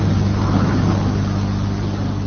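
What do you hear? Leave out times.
Steady low electrical hum and hiss of an old cassette-tape recording, with faint, indistinct room noise over it.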